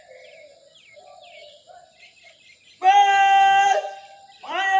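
Birds chirp faintly. About three seconds in, a drill commander shouts a long, drawn-out word of command on one held pitch for about a second, and a second drawn-out command begins with a short upward slide near the end.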